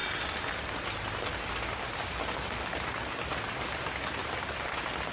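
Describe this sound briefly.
Steady rain falling on broad leaves: a constant patter with sharp individual drop hits scattered throughout.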